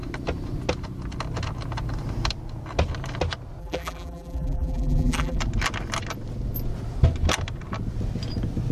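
Metal 1/0 cable lugs clinking and rattling against the terminal studs of a lithium battery as they are set in place: a string of small, irregular metallic clicks, with a steady low rumble underneath.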